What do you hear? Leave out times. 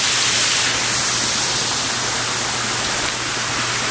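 Small waterfall spilling over rocks into a stone pool, a steady rushing splash of water.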